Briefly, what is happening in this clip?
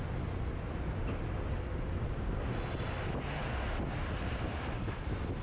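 Steady engine rumble and road noise of a TNSTC bus heard from inside the moving bus, with wind buffeting.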